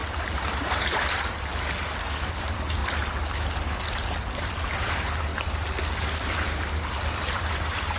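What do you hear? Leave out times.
Choppy water lapping, with a steady low rumble underneath and a few louder splashes.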